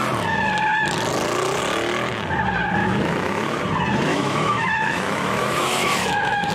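Fox-body Ford Mustang convertible doing donuts: its rear tyres squeal in a wavering tone that swells every second or two as the car circles. Underneath, the engine runs and its pitch rises and falls.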